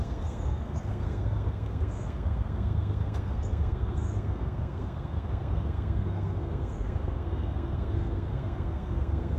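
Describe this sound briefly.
Outdoor ambience.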